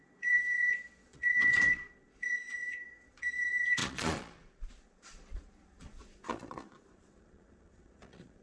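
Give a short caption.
Microwave oven in use.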